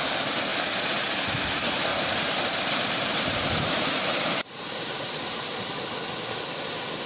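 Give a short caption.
Water jetting under high pressure from a large pipeline's broken gate valve, a loud, steady hissing rush.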